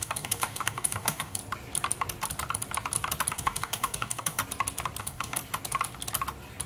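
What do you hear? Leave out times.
Fast two-handed typing on a Fuhlen SM680R mechanical keyboard fitted with thick-walled crystal keycaps: a dense, continuous run of key clicks. The typing sounds fairly soft, which the typist puts down to the very thick keycap plastic.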